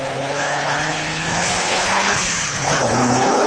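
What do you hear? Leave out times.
Rally car engine revving hard through the gears, its pitch climbing and dropping back at each shift and lift, over and over. Tyres squeal and skid.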